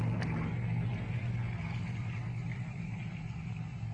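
A motor running steadily with a low, even hum, with a few short sharp clicks about half a second in.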